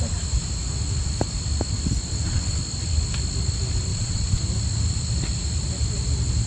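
Steady chorus of insects trilling in several high pitches at once, over a low rumble.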